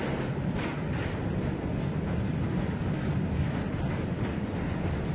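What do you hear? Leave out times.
Pakistan Railways passenger train running across a steel truss bridge: a loud, steady rumble of wheels on rail, with the clickety-clack of rail joints.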